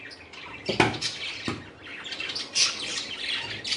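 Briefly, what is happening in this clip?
Large tailoring shears snipping and crunching through cotton blouse fabric on a wooden table, with a few sharper clacks. Birds chirp steadily in the background.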